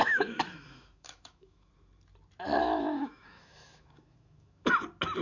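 A person coughing and clearing the throat, with two sharp coughs near the end. A few faint, crisp cracks of a papad being snapped by hand come about a second in.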